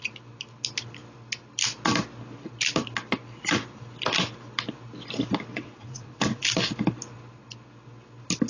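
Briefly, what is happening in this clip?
A Dayan Zhanchi 3x3 speed cube being turned one-handed.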